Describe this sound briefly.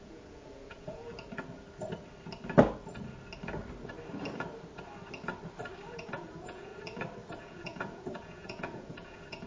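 Small low-temperature Stirling engine running on the tabletop, its mechanism ticking at a steady even rate.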